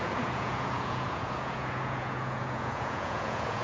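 Steady road traffic noise, a rush of tyres and engines, with a low steady hum that stops about three seconds in.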